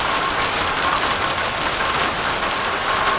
Berlin Bürknerstr., backyard window - light ice rain, thunder